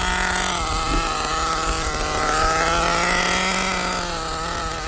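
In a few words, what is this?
nitro engine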